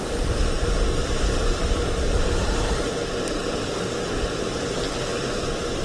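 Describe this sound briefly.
Wind buffeting the microphone: a loud, steady rushing rumble that rises and falls.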